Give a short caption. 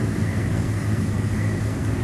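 Engines of a Paul Mann 67 sportfishing yacht running steadily at speed, with a deep, even drone. Rushing water from the wake and wind noise sit under it.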